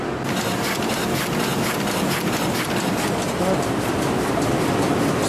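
Four-colour offset printing press running: a fast, steady mechanical clatter of rapid ticks. It starts about half a second in, after a quieter hum.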